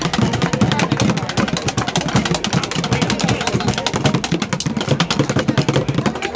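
Street drumming on plastic buckets: a fast, dense stream of strokes that carries on without a break.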